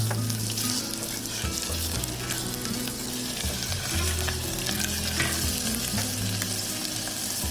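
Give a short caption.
Chicken thigh pieces sizzling steadily in hot oil in an aluminium saucepan, stirred with a silicone spatula that scrapes and taps the pan now and then. Carrot and Chinese cabbage pieces are tipped in and stirred through as it goes on.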